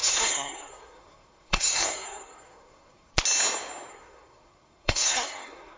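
Four .357 Magnum shots from a Ruger Security Six revolver fired double action, about one and a half seconds apart. Each shot is followed at once by the clang of a hit steel target ringing and fading over about a second.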